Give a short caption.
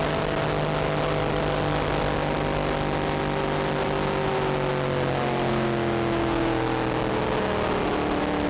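Supercharged V8 of the Terraplane land-speed car at speed, heard from inside the car under heavy wind and tyre roar.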